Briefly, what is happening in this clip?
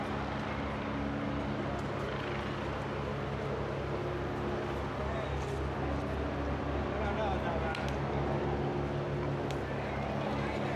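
A steady low engine drone.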